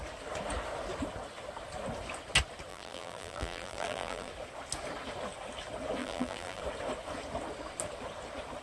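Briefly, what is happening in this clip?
Shallow stream water rushing steadily over rocks.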